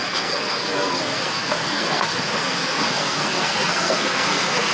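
Steady outdoor background hiss with a high, evenly pulsing buzz, and a couple of faint short clicks partway through.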